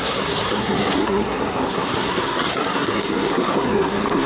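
Fixed-spool fishing reel being wound steadily, a continuous fine mechanical rattle from its gears, as a hooked bream is played in on a method feeder rod.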